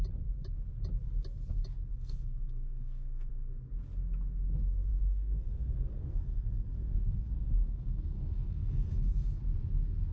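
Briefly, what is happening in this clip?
Cabin sound of a 2025 MG HS driving on wet city streets: a steady low rumble of the road and engine inside the car.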